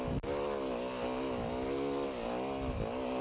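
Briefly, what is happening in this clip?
Dirt bike engine revving up and down over and over as it climbs a steep hill under load, with a few knocks.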